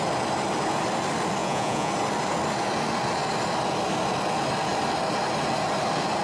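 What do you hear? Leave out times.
Handheld gas torch firing at a copper pipe joint in a loud, steady rush of flame.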